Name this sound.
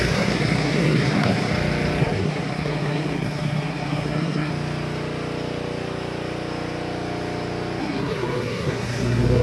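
engine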